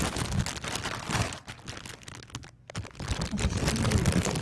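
Clear plastic bag crinkling as a plush keyring is handled and pulled out of it, a dense rustle that breaks off briefly near the middle.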